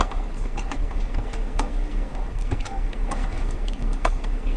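Computer keyboard keystrokes: scattered, irregular clicks, typical of shortcut keys being pressed while working in 3D software, over a steady low hum.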